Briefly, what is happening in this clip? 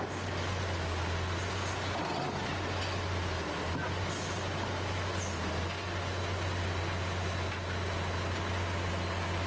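Liebherr R 960 crawler excavator's diesel engine running steadily under load while its hydraulics dig out and lift a broken concrete block.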